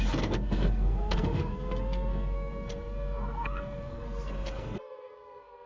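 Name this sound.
siren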